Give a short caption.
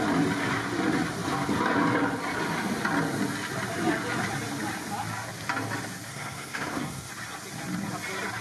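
Large metal pot of rice boiling hard over a wood fire, with a steady bubbling hiss, while a long metal ladle stirs it with occasional scrapes and knocks against the pot.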